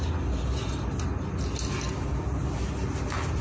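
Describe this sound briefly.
Metal jointed arm of a spring-loaded swivel stand being handled and folded.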